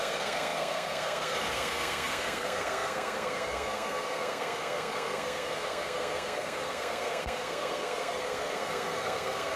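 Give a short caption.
Hair dryer running steadily.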